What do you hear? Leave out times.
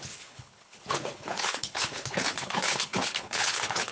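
Giant Schnauzer puppies playing with a plastic bag and empty plastic bottles: crinkling and rattling plastic with scuffling, in busy spells with short lulls.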